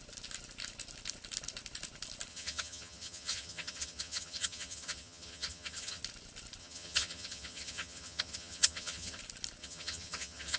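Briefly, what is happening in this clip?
Underwater crackle of snapping shrimp: a dense, steady patter of small clicks with a few sharper, louder snaps.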